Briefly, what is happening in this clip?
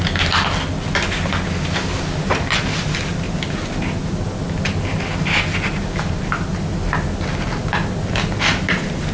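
Folded paper origami units being handled and pushed into one another: irregular crisp paper clicks and rustles, over a faint steady low hum.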